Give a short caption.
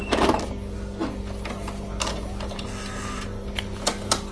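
VHS cassette pushed into a Panasonic NV-J22 front-loading VCR and drawn in by its loading mechanism.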